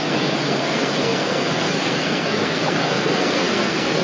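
Steady, even rushing outdoor noise with no distinct events, like wind across the microphone.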